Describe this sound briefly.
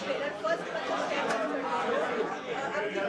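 Several people talking over one another, overlapping chatter of voices in a large room.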